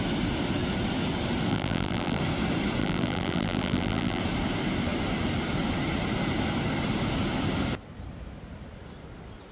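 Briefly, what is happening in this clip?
Steady rushing of whitewater at Sandstone Falls, with no distinct pitch.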